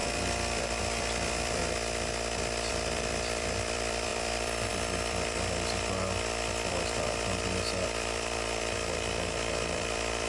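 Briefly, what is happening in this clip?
Regin electric pump running steadily as it pumps air into a combi boiler's expansion vessel, recharging a vessel whose air charge had gone flat.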